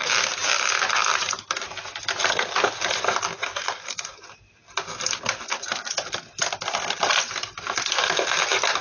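Plastic blister pack and cardboard backing of an action-figure package being handled and worked open, giving dense rapid crinkling and clicking, with a brief pause about four seconds in.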